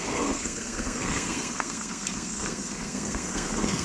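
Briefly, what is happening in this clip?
Mountain bike running down a dirt trail, heard from a helmet or bike-mounted action camera.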